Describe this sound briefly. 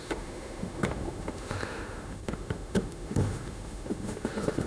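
Scattered small clicks and taps with light rustling: a screwdriver and wires being worked into the terminals of a motor starter box.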